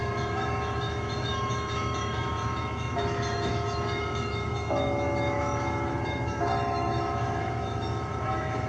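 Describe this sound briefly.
Russian Orthodox church bells ringing.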